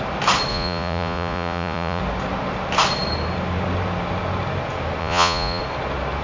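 Three camera shutter releases of a Canon 5D Mark III, about two and a half seconds apart, as the studio strobe fires. Each is followed by a short high beep from the Paul C. Buff Link flash, signalling that it has recycled and is ready. A steady low hum runs underneath.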